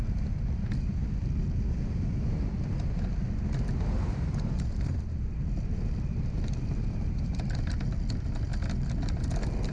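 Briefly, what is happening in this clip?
Wind rushing over the microphone and a DN iceboat's steel runners running over the ice at speed, a loud, steady low rush.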